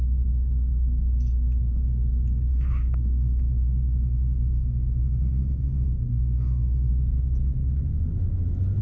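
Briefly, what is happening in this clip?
Porsche 944's inline-four engine and tyre noise heard from inside the cabin while driving, a steady low drone.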